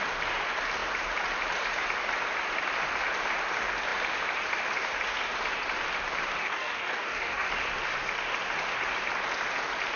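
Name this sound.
applause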